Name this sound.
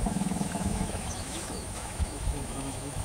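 elephant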